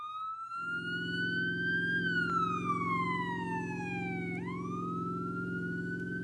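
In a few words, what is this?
siren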